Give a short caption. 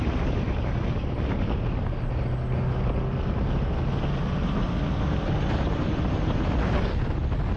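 Mazda MX-5 NB's four-cylinder engine and K&N-filtered intake heard from the bonnet while driving, with wind rushing over the microphone.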